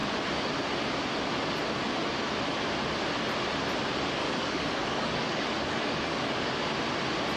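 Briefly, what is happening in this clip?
Loud, steady rushing roar of industrial plant noise, such as fans or running machinery, in a large steel mill bay.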